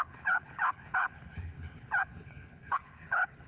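Turkey yelping: a run of six quick, loud yelps, a pause, then four more.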